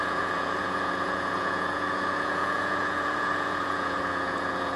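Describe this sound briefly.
Aerocruiser SA-1100 hovercraft's engine and propeller running steadily at cruising speed.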